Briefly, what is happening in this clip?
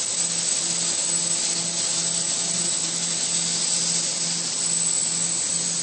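Theisen & Bonitz Sprint collating machine running steadily during a test run. It gives a constant high whine over a low hum, with a few brief louder swishes.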